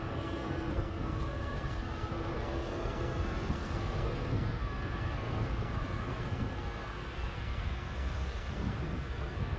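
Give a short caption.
Lime electric rental scooter being ridden: a continuous rumble of wind and wheels on the road.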